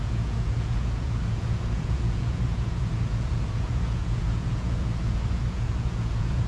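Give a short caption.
Steady rushing and splashing of a large fountain's water jets falling into the basin, an even noise with a low rumble underneath.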